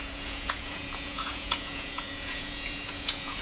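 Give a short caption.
Eating sounds from rice eaten by hand off a steel plate: scattered soft clicks and smacks of chewing and of fingers working the rice on the plate, over a steady low hum.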